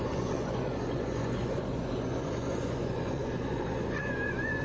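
Boat engine running steadily, heard on board as a dense low rumble. About four seconds in, a brief wavering high-pitched call sounds over it.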